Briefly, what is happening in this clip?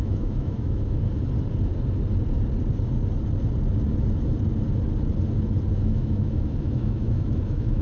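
Steady low rumble of a car's tyres and engine heard from inside the cabin while driving at highway speed.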